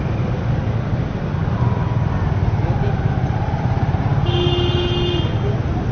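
Dense street traffic of motorcycles and cars, engines running in a crowded jam. A vehicle horn sounds for about a second near the end.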